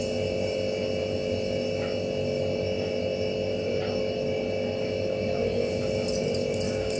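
Steady electrical hum, with a few faint clicks and rustles near the end.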